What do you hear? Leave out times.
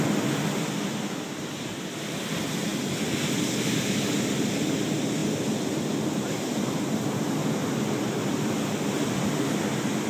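Ocean surf washing onto the beach.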